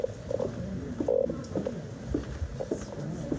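Indistinct people's voices: short low murmurs and fragments of speech with no clear words, over a low rumbling background.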